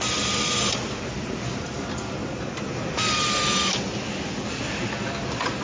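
Pneumatic screwdriver driving screws into an oven door's handle: two short runs of air hiss and motor whine, each ending in a sharp click as the screw seats, followed by two more sharp clicks near the end, over a steady factory hum.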